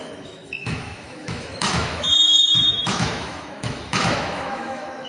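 A volleyball bounced on a sports-hall floor several times, about a second apart, each bounce ringing on in the hall, with a short whistle blast about halfway through.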